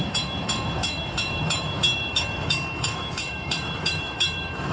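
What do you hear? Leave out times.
Freight train boxcars rolling past and away, their wheel rumble fading.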